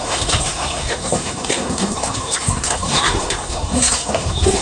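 Close-up mouth sounds of people eating chicken liver and gizzard adobo with rice: chewing, wet lip smacks and many sharp little clicks, with the occasional breath.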